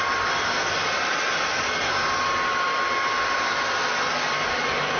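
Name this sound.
stick vacuum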